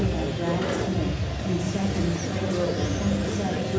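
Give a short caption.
Several electric RC touring cars' motors whining, the high pitches repeatedly rising and falling as the cars accelerate and brake around the track, over a steady low hum in the hall.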